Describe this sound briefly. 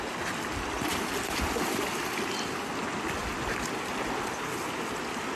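Shallow river running over stones: a steady rush of flowing water.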